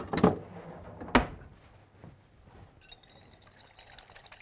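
Two knocks as a wire whisk is fetched from a kitchen drawer. Then, from about three seconds in, the wire whisk beats lemon juice and olive oil in a glass bowl with quick, light clinking against the glass, emulsifying a vinaigrette.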